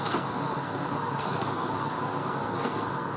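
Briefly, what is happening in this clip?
GM New Look T6H-5307N bus's diesel engine idling, heard from inside the bus.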